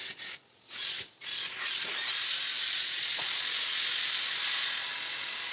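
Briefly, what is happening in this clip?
Carpet-cleaning extractor's vacuum hose and hand tool drawing air with a loud hiss and a high whistle. The suction sound cuts in and out over a dozen times as the tool works the fabric.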